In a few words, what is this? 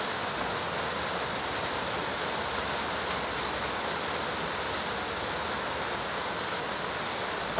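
background noise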